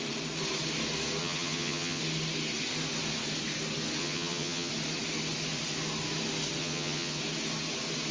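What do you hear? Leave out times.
Shower running: a steady, unbroken spray of water falling, an even hiss that does not change.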